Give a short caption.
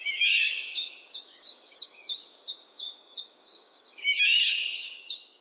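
Several songbirds singing and calling at once: short chirps, trills and quick runs of repeated notes.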